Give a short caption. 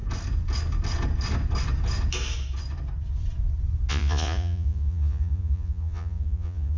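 Hand ratchet wrench clicking in quick runs as the last bolt holding a stock front crash bar is backed out, over a steady low hum.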